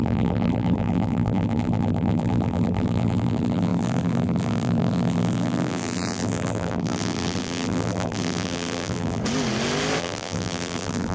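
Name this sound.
drift car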